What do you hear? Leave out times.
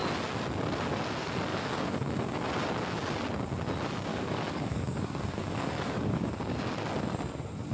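Passenger train hauled by a CC206 diesel-electric locomotive passing close by: engine running and steel wheels rumbling on the rails as the coaches go past, with brief high-pitched wheel squeals on the curve.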